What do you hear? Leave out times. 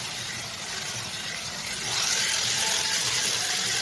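1/10 electric RC drift car with a 540 motor spinning on a tiled floor: motor whine and the hard drift tyres hissing as they slide across the tiles.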